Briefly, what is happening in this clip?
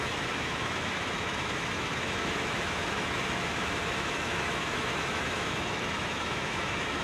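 Heavy trucks' diesel engines idling steadily.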